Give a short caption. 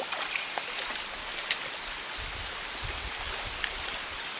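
Steady outdoor hiss of wind and small waves lapping on a lakeshore.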